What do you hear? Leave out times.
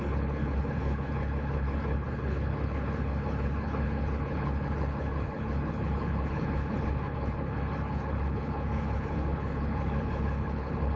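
Cummins ISC six-cylinder diesel and Voith automatic transmission of a 2002 Gillig Advantage transit bus running, heard from inside the bus. The note is steady for most of the time.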